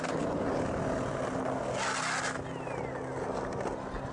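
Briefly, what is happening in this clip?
Skateboard wheels rolling steadily over concrete.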